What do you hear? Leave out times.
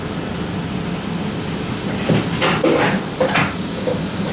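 KATO N-gauge 885 series model train running along the track.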